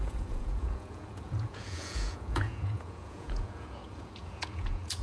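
A metal ladle stirring in a frying pan of simmering broth, with a few sharp clinks against the pan and a short hiss about two seconds in, over a low rumble.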